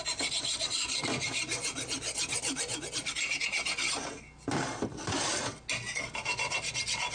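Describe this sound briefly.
Hand file rasping in quick back-and-forth strokes across the gasket face of a 1965 Harley-Davidson 4-speed transmission case, filing down high spots to make the surface flat. The filing stops briefly a few times.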